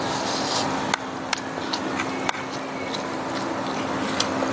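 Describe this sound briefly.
Spoon and fork clinking and scraping on a plate, in scattered sharp clicks over a steady background hum.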